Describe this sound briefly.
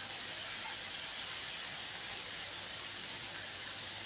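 Minced beef, onions and carrots sizzling steadily in a frying pan with water just added, a constant even hiss.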